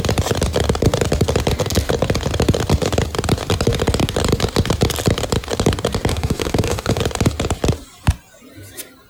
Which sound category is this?
Sound effects > Animals